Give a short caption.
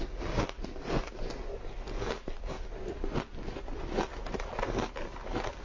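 Close-miked crunching and chewing of crisp layered refrozen shaved ice, a steady run of sharp, irregular crunches as the brittle ice breaks between the teeth.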